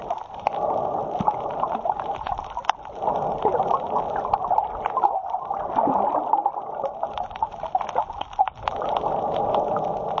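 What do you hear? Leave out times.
A snorkeler breathing in and out through the snorkel, heard loudly by a camera mounted on that snorkel. The breaths come in a steady cycle.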